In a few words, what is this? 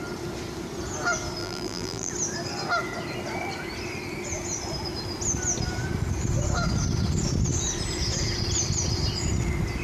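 goose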